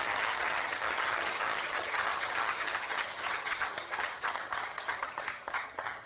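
Audience applauding, a dense patter of many hands clapping that thins to a few separate claps and stops near the end.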